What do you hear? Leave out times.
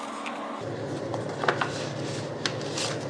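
Cash envelopes and paper banknotes being handled by hand: soft rustling with a few light clicks and crinkles, over a faint steady room hum.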